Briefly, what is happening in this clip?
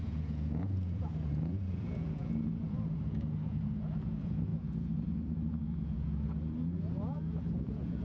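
Rallycross saloon cars racing past: engines revving and accelerating, rising and falling in pitch.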